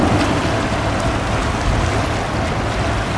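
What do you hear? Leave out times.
Wind and water noise with a boat's engine running steadily underneath.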